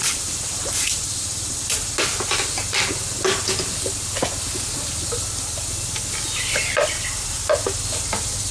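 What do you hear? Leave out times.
Machete blade chopping and cutting into green bamboo.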